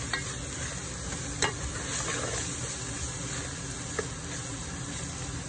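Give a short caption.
Chopped onions, green chillies and ginger-garlic paste sizzling in hot oil in a metal pot while a metal spoon stirs them, with a few sharp scrapes and knocks of the spoon against the pot. This is the masala base being fried until the ginger-garlic is well browned.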